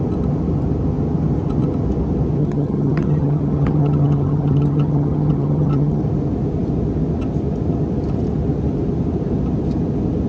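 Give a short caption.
Steady cabin rumble of an Airbus A319-131 in flight, a mix of its IAE V2500 engines and airflow noise.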